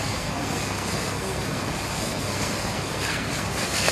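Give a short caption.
Steady, even background noise of a railway station platform.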